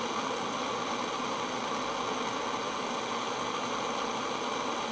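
Gas blowtorch flame burning with a steady hiss while a stainless-steel mesh wick is heated in it to oxidize it.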